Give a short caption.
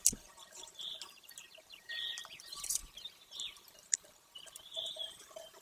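A few sharp clicks and snaps from a golden eaglet tearing at prey on its stick nest.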